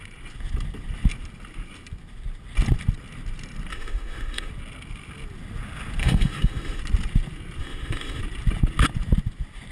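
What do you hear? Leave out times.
Mountain bike riding down a dirt and gravel trail, heard from a camera mounted on the rider: a steady low rumble of tyres and wind on the microphone, broken by sharp knocks and clatter as the bike hits bumps and lands jumps, several of them loud.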